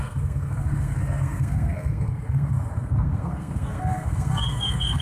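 Steady low rumble of motorcycle and vehicle engines idling in stopped traffic, with a rapid run of short high beeps near the end.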